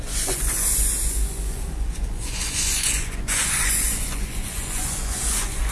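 Paper pages of an old bound book rustling as they are turned by hand, in about four bursts, over a low steady hum.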